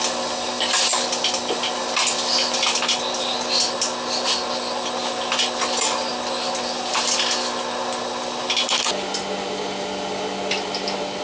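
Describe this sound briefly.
A paintbrush tapping and clicking against a plastic paint palette and tabletop.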